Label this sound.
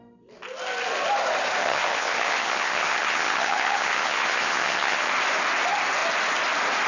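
audience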